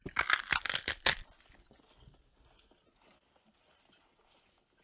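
Foley bone-crunching: celery stalks snapped and twisted in a rapid run of loud cracks over the first second and a half, standing in for a body being crushed. Faint rustling and crackling follow.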